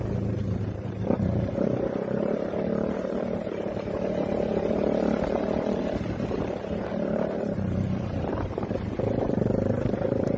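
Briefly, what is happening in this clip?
Motorcycle engine running while riding over a rough dirt track, its note rising and falling with the throttle.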